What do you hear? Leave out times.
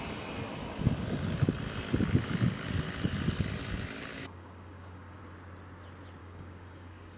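Loud outdoor rumble of a vehicle, with irregular low thumps.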